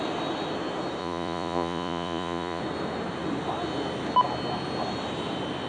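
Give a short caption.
Jet engines of a taxiing Boeing 767 at idle thrust: a steady engine noise with a faint high whine.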